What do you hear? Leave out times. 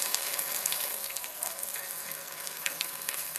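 Whole short mackerel deep-frying in hot oil in a wok.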